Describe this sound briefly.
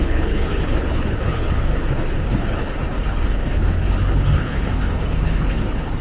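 City street ambience dominated by motor traffic.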